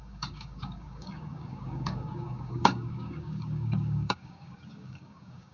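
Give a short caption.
Stainless-steel ladle clinking against a bowl while broth is stirred into seasonings: a handful of sharp, irregular clinks.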